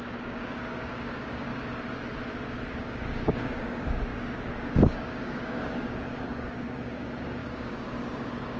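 Tuxedo cat purring steadily while being petted, close to the microphone. Two knocks as the cat bumps the camera, the second, about four and a half seconds in, the loudest.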